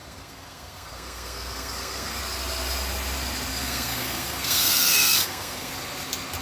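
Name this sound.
cordless drill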